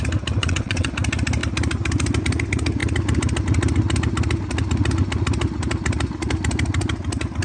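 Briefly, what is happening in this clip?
Evo Sportster V-twin, an 883 bottom end with a 1275cc Hammer big-bore top end, idling steadily through open 1 3/4-inch drag pipes.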